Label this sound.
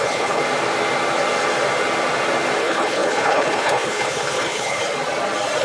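dust extractor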